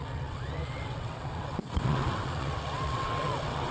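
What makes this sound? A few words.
fireworks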